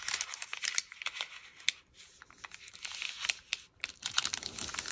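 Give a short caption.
Stiff, glued tissue paper crinkling and crackling as it is folded and pressed flat by hand.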